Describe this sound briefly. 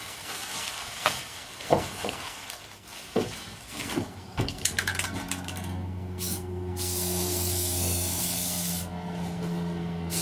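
Rust-Oleum aerosol spray can hissing in several short bursts.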